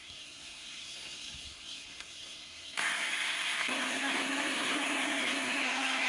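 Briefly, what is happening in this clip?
Electric mixer grinder grinding soaked raw rice with jaggery syrup and no added water in a stainless steel jar: a few clinks as the jar is seated on the base.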